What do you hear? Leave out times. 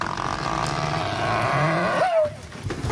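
A large felled tree going over: the wood creaks and groans in a long pitched tone that rises and breaks off.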